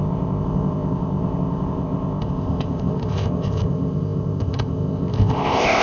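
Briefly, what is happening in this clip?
GMC pickup's 4.8-litre V8 running at steady high revs during a burnout on a snowy lot.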